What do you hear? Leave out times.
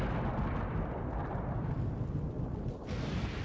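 A loud, deep rumble that slowly dies away.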